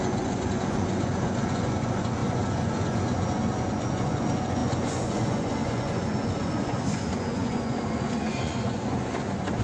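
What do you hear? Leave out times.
Steady drone of a vehicle driving on a dirt forest road, heard from inside the cab: engine hum mixed with tyre and road noise.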